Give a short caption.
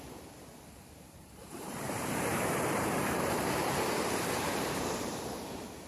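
Small sea waves breaking on a sandy beach and washing up the shore.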